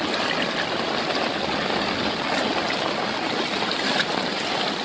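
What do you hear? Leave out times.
Heavy rain pouring down steadily, a dense continuous hiss of falling water.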